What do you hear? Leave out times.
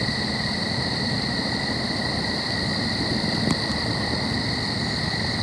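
Steady chorus of insects trilling without a break at two high pitches.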